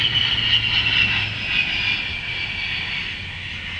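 Four-engine turboprops of a C-130J Super Hercules flying past low: a high engine whine over a low propeller hum, both sliding slowly down in pitch as the aircraft goes by, loudest in the first second or two.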